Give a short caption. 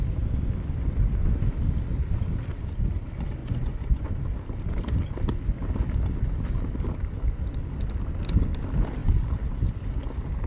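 Orbea Alma hardtail mountain bike riding along a dirt forest trail: tyres rolling over dirt with frequent sharp clicks and rattles from the bike, and a deep rush of wind on the microphone.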